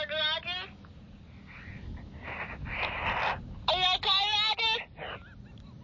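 A young child's high voice through a handheld walkie-talkie's small speaker, thin and tinny: a short 'Roger' at the start, then a burst of radio hiss around the middle, then the child's wavering voice again for about a second near the end, cut off abruptly.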